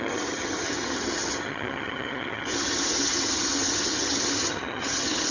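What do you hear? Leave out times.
A John Deere farm tractor's engine idling as a steady hum.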